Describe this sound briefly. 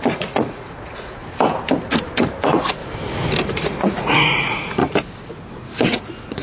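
Knife slicing tomatoes on a wooden cutting board.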